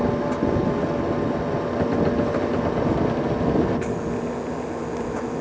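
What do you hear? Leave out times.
LEI Products BB500 wood-chip bio-burner running: a steady mechanical hum with two held tones over a rough rushing noise.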